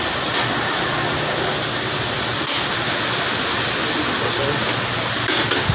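Steady fan hum in a small room, with one sharp click about two and a half seconds in and two quick clicks near the end.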